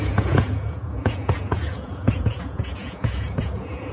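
Stylus writing on a tablet screen: a run of quick, irregular taps and short scratches as numbers are written, over a steady low hum.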